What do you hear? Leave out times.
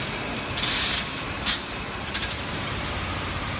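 Overhead electric drum mixer running, its long steel shaft spinning an impeller in liquid.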